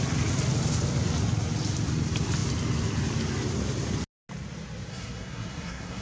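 Steady low rumbling background noise with a hiss on top, with no animal calls standing out. It cuts out completely for a moment about four and a half seconds in, then carries on slightly quieter.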